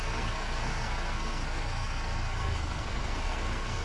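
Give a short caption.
Off-road jeep running under load with a steady low rumble as it jolts along a rough, narrow dirt track.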